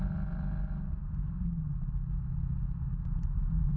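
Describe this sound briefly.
Stock exhaust of a 2015 Dodge Challenger Scat Pack's 392 (6.4-litre) HEMI V8, heard close up with the car on the move.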